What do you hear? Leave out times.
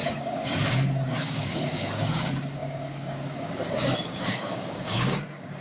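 Heavy truck's diesel engine revving up and falling back again and again as it labours across railway tracks, with rattling and scraping over the engine.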